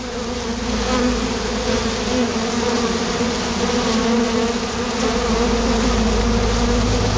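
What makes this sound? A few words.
honey bees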